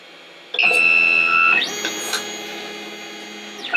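Creality Ender 5 3D printer's stepper motors whining as the printhead travels to the next bed-leveling corner. The whine starts about a second in, shifts to a different tone nearly two seconds in, and goes back to the first tone near the end.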